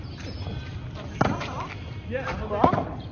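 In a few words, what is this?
tennis ball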